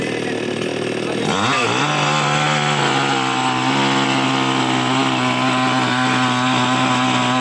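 iBELL chainsaw running at a low speed, then revving up about one and a half seconds in and held at a steady high pitch as the chain cuts through a log.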